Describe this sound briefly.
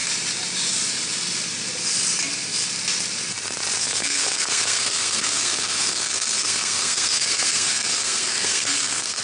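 Beef steak searing on a hot ridged grill pan.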